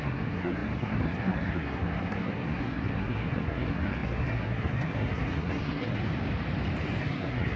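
Wind buffeting the microphone on an open harbour quay: a steady low rumbling noise with no distinct events.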